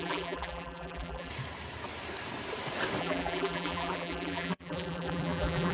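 Seaside ambience: a steady wash of waves and wind. It cuts out abruptly about four and a half seconds in and comes back with louder wind rumble on the microphone.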